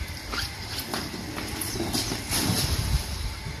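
Irregular light knocks and clicks from a coiled corrugated pool vacuum hose being handled and carried, with footsteps on the pool deck, over a steady low rumble.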